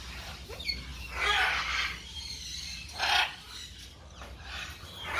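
Parrots squawking: four loud, harsh screeches about two seconds apart.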